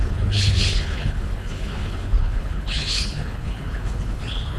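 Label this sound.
bird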